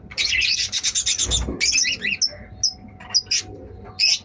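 Caged Fischer's lovebirds chattering: a dense burst of shrill chirping for about the first second and a half, then separate sharp high chirps.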